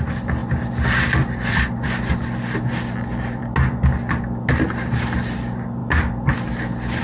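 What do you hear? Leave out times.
Hands working bread dough on a flour-dusted plastic tray: about five sharp knocks as the dough is pressed and dropped onto the tray, with soft rubbing and scraping between them as loose flour is gathered in.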